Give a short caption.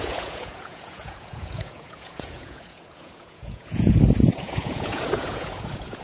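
Small waves lapping and trickling over rocks in shallow seawater.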